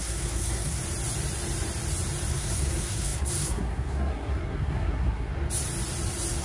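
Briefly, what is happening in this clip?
Gravity-feed paint spray gun hissing as it sprays basecoat onto a bumper, the hiss cutting out briefly several times as the trigger is let off. A steady low rumble from the spray booth's ventilation runs underneath.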